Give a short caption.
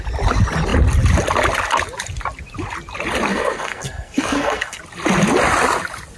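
Lake water splashing and sloshing as a small shovel is dipped in and lifted out, in a run of short splashes and drips.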